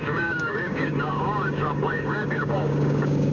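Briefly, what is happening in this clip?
Cab of a moving vehicle at highway speed.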